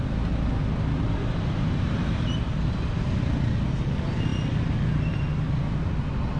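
Steady low rumble of road traffic, the background noise of a busy city street market.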